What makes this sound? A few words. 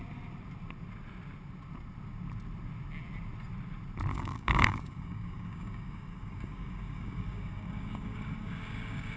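car engine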